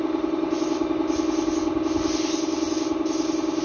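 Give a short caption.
Air compressor running with a steady hum, while a paint spray gun hisses in spurts, cutting off and starting again several times as its trigger is released and pulled.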